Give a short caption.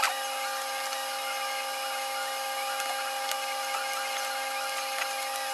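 Tailor's shears snipping through a coat's lining and seam threads.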